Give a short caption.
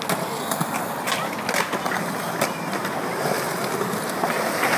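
Skateboard wheels rolling on a concrete skatepark, broken by repeated sharp clacks of boards striking the concrete.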